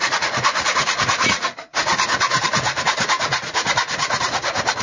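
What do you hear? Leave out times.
Hacksaw cutting through thin sheet-steel cable trunking with rapid, rasping back-and-forth strokes.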